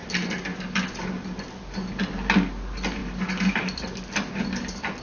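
T-handle vending machine lock of chromed zinc alloy being turned anti-clockwise by hand, its threaded spindle unscrewing: a run of light, irregular metallic clicks and rattles, with the keys hanging from the lock jingling.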